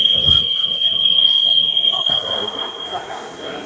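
Basketball game buzzer sounding one loud, steady, high-pitched tone for a little over two seconds, then dying away.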